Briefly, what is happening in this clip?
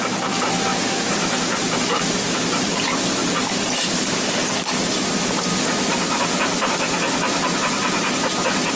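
Pit bull panting quickly and steadily, faint. This is the fear panting of a dog frightened by a thunderstorm.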